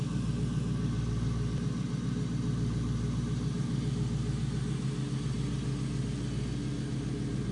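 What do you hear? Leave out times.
Pontiac Firebird engine idling steadily.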